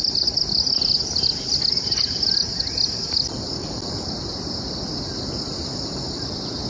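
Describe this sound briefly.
Insects calling in a high-pitched chorus.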